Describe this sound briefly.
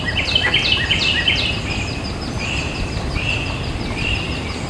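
American bullfrog calling.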